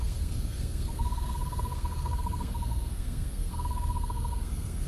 Zhoushan Rd., Da'an Dist. - Cicadas cry
Cicadas cry, Traffic Sound, Visitor, In the university entrance
28 June 2015, 17:04